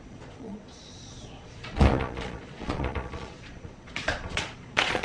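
A tall panelled kitchen cabinet door being swung shut with a heavy thud about two seconds in, followed by knocks and clatter of items being handled, and a louder burst of noise near the end.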